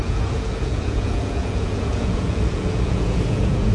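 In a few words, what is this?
traffic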